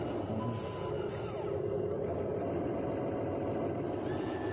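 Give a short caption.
Simulated diesel truck engine sound from an RC dump truck, running steadily.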